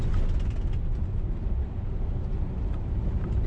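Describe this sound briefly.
Steady low drone of a Scania S500 truck's engine and road noise heard inside the cab while it drives along the highway.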